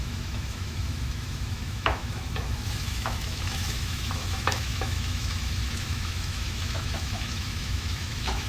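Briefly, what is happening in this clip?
Oil sizzling steadily in a stainless steel pan as julienned ginger fries, with occasional sharp knocks of a wooden spoon against the pan.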